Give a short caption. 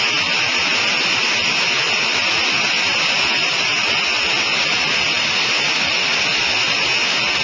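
Loud, steady in-flight cockpit noise of a Sonerai I single-seat homebuilt aircraft, engine and airflow blended into an even, unchanging hiss.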